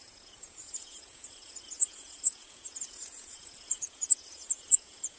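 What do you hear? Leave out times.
Crickets or similar insects trilling.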